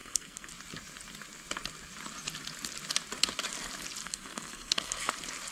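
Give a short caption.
Eggs frying in hot oil in a pan on a portable gas camping stove.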